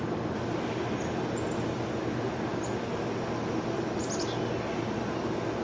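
Steady hum of a honeybee colony in an opened top-bar hive, with a few short bird chirps over it.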